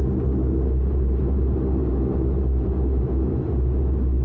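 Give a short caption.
Dash 8-400's Pratt & Whitney PW150A turboprop and propeller running, heard from inside the cabin as a steady low drone.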